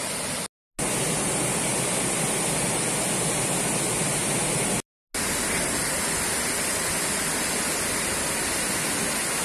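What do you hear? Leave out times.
A waterfall on a small river, with water pouring over rock ledges into a pool, gives a loud, steady rushing.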